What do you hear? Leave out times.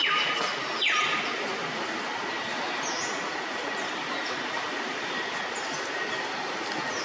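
Outdoor ambience.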